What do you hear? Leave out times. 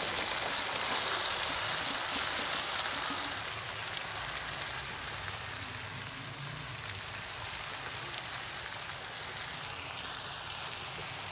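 Onion, tomato and chilli masala sizzling steadily in hot oil, still frying as chopped okra is added to the pan.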